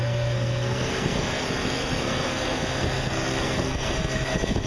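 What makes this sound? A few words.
boat engine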